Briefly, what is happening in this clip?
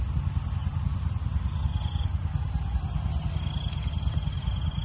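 Insects chirring in the field: a steady high buzz.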